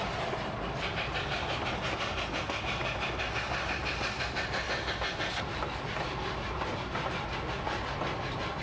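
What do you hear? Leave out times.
Narrow-gauge steam train running, heard from aboard: a steady rumble and clatter of wheels on rail joints.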